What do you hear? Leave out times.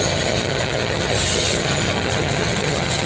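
A CSX ES44AH diesel-electric locomotive passes close.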